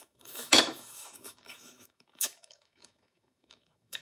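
Hard Sweetarts candy being crunched and chewed close to the microphone: a loud sharp crack about half a second in, then a few softer crunches and clicks.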